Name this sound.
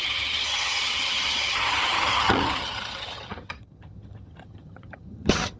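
welder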